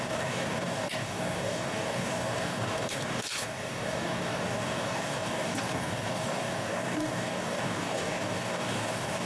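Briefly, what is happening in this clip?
Chicken pieces frying in a skillet with a steady sizzle over a steady low hum.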